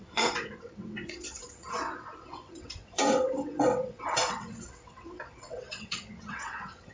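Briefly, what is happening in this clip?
Metal spoon clinking and scraping in a ceramic soup bowl and the bowl being set down on the table: a handful of sharp clinks and knocks, with soft eating sounds between them.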